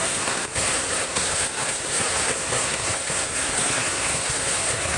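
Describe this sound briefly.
Heavy typhoon rain pouring down in a steady, dense hiss.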